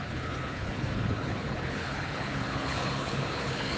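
A tram running on its track, with a faint motor hum over the steady low rumble of city traffic, slowly growing louder.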